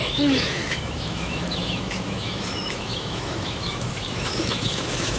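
Small birds chirping and twittering steadily in the background. About half a second in there is a brief low sound, and near the end a quick run of sharp clicks.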